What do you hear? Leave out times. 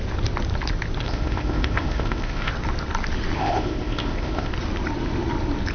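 Siberian Husky puppies eating from a metal bowl: a continual patter of small clicks, smacks and chewing noises as they lap and bite at the food.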